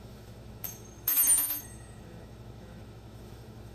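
Small metal bell on a pet cockatiel's toy being rung by the bird: a single light ding about a second in, then a quick run of rapid rings lasting about half a second.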